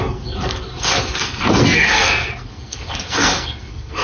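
Scraping and rustling as a band clamp is worked around a paper-wrapped 8-inch chrome exhaust stack, in three short bursts: a faint one about a second in, a louder one near two seconds, and a brief one past three seconds.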